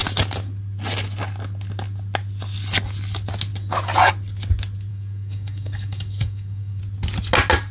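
Trading card and clear plastic card holder being handled: scattered rustles and small plastic clicks, with a louder cluster of sharp clicks near the end.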